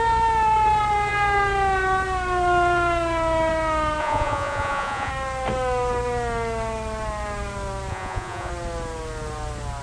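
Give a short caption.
Ambulance siren winding down.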